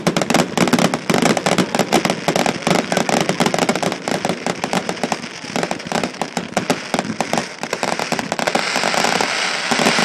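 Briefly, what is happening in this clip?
Fireworks crackling: a dense, continuous stream of rapid sharp pops from shells bursting into crackling stars.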